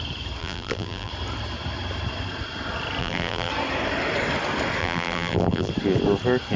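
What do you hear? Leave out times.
Wind buffeting the microphone outdoors.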